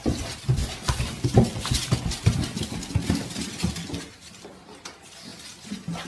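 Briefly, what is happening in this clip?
Quick, irregular taps and pats on a hardwood floor: a crawling toddler's hands slapping the boards and small puppies' paws pattering around him.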